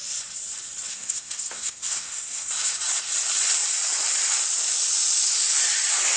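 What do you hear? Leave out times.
Air hissing out of a motorcycle front tyre through its open valve as the old tyre is deflated.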